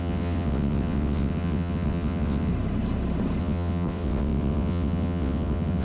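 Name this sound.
background rumble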